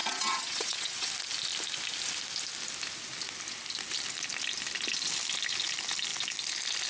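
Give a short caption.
Shallots, garlic and dried chillies sizzling steadily in hot oil in a large iron kadai, with a steel skimmer scraping and knocking against the pan as they are stirred.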